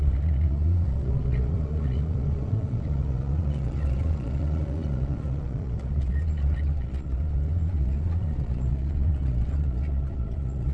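Heavy truck's diesel engine heard from inside the cab, rumbling low while driving slowly, with a whine that rises in pitch, drops about five and a half seconds in, and rises again near the end. Light clicks and rattles from the cab on the rough road.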